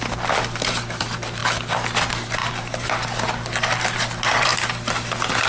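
A cardboard food box being opened by hand and a wrapped food tube slid out of it: light crinkling, scraping and small irregular clicks, busiest about four and a half seconds in.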